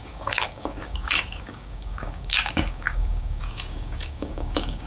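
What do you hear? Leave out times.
A man chewing and biting spiced chicken liver and gizzard curry with paratha, heard as irregular short clicking eating sounds.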